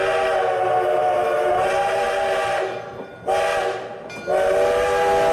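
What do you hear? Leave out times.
Steam locomotive's chime whistle blowing.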